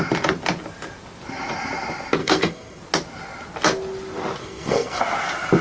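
Woodworking clamp being handled and fitted onto a glued wooden frame to press the joints: a series of sharp clicks and knocks, about six, with short scraping sounds between them.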